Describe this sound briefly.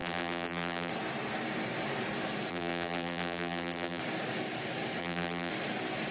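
Ridgid Pro Pack 4.5-gallon wet/dry shop vac running steadily and loudly, its floor nozzle sucking up sawdust and roofing nails from a concrete floor.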